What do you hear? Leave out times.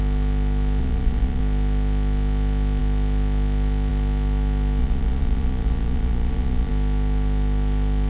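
Steady electrical mains hum with its evenly spaced overtones and a thin high whine, unchanging throughout.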